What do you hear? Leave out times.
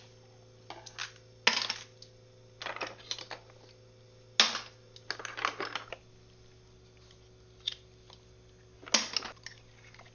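Scattered clicks and clinks of edible snail shells and metal picks knocking against plastic tubs as snails are picked out of their shells by hand, at irregular intervals.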